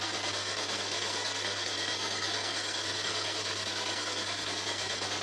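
Handheld ghost box (spirit box) sweeping through radio stations, giving a steady hiss of radio static with a low hum beneath.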